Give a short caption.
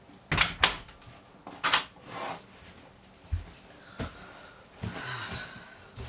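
Irregular knocks, clicks and rustles of a person moving about a room and handling things.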